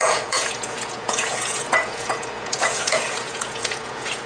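A utensil stirring a mayonnaise-coated shrimp mixture in a stainless steel bowl, with irregular sharp clinks against the bowl, the loudest about a quarter second in.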